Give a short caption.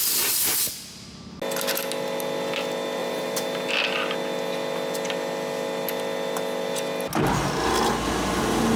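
Hafco BM-63VE milling machine drilling tap holes in a hardened lathe chuck jaw, its spindle running with steady tones and the cut adding a rougher noise, heard in several short cuts.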